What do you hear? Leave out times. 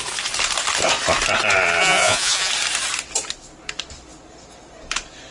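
Brown kraft packing paper rustling, crinkling and tearing as a package is unwrapped by hand.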